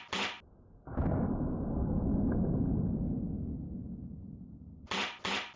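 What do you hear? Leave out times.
A .22 air rifle shot.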